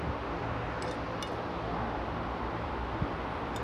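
Steady restaurant background noise, a low hum and hiss, with a few faint clinks of metal tableware.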